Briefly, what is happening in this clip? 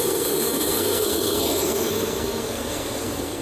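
Gas jet burner in a brick firebox lighting with a sudden whoosh.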